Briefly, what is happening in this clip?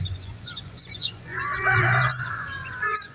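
Black francolin giving short, harsh calls.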